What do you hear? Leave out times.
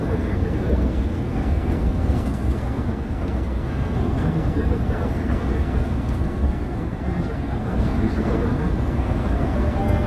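Inside a moving intercity coach on the highway: the steady low rumble of the engine and tyres.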